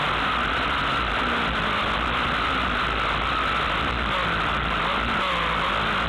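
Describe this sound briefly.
Race car engine heard from inside the car on a dirt track, loud and constant, its revs rising and falling over and over through the corners.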